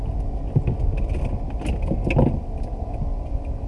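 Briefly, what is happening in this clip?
Steady low motor hum on a small boat, under scattered clicks and knocks of fishing gear being handled.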